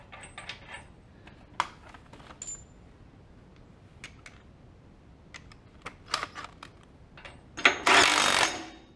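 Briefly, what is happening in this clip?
Clinks and rattles of steel bolts, nuts and a socket being handled and fitted.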